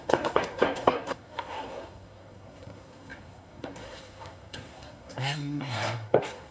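Chef's knife chopping red onion finely on a cutting board in a quick run of sharp taps, then scattered knocks and scraping as the chopped onion is pushed off the blade into a clay tagine.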